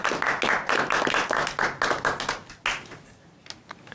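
A small group of people clapping their hands in applause, the clapping thinning out and dying away about three seconds in.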